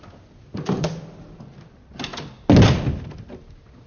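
An apartment door shut with a solid thunk about two and a half seconds in, after a few lighter knocks and scuffs of people moving in the doorway.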